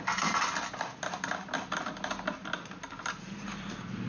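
Light, rapid, irregular clicks and taps of a sandwich maker's metal heating plate and element being handled and seated by hand. The clicking thins out about three seconds in, leaving a faint steady background.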